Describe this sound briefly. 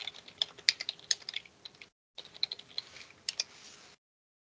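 Typing on a computer keyboard.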